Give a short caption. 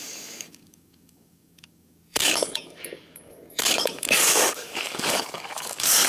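Footsteps crunching on gravel with gear rattling as a shooter runs.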